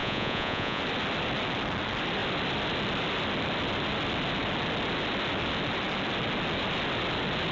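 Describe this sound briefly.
Steady loud rush of airflow and propeller noise, picked up by a camera riding on a ParkZone T-28 Trojan electric RC plane in flight, with a faint steady hum from its motor underneath.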